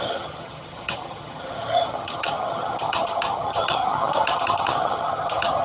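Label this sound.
clicks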